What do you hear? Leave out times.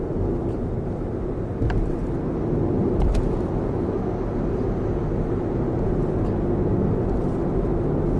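Steady road and tyre rumble inside the cabin of a Lexus RX 450h hybrid driving on an expressway, with a few scattered clicks and knocks.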